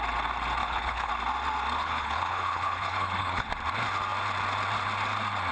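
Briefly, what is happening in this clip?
Dirt bike engine running at speed, heard close up from a camera mounted by the chain and swingarm, with rushing wind and drivetrain noise. The engine note shifts several times as the throttle and gears change.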